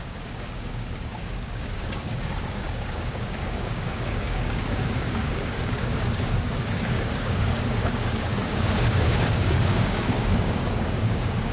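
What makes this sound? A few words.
rushing noise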